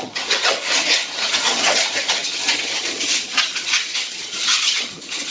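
Latex 260 modelling balloon squeaking and rubbing under the fingers as it is twisted into small bubbles with pinch twists, in an irregular run of high-pitched squeaks.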